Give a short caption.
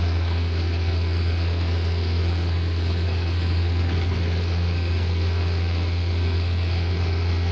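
Steady engine and road drone heard inside a minibus cabin while it cruises at an even speed, a strong low hum with no change throughout.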